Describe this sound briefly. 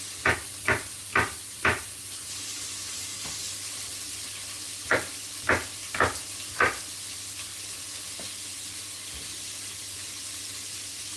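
Onion and red pepper frying in coconut oil in a pot, a steady sizzle. Over it, sharp knocks of a chef's knife chopping red pepper on a wooden cutting board, in three quick runs of four with a couple of single knocks between.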